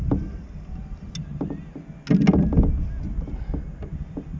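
Scattered clicks and knocks of a landing net and fishing gear being handled in a canoe, the frame and rod tapping the hull, over a low rumble. A louder cluster of knocks comes about two and a half seconds in.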